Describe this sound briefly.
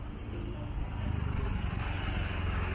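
Street traffic.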